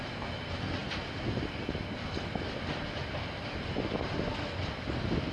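KiwiRail train rolling past, a steady rumble of wheels on rails with scattered irregular clicks, picked up by a security camera's microphone.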